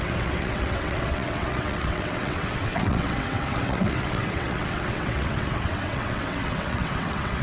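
A steady low hum with faint tones in it, with a sharp click about three seconds in and a softer one a second later.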